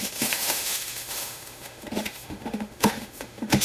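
Cellophane shrink wrap crinkling as it is stripped off a cardboard trading-card box, then the box being opened and handled, with scattered taps and two sharp knocks near the end.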